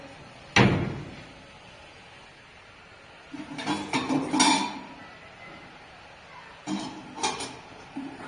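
A sharp knock about half a second in, then bouts of clatter and knocking from objects being handled.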